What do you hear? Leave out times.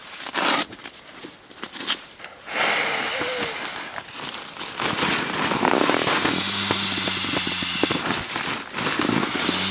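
Air being squeezed from a pump sack into an inflatable sleeping pad.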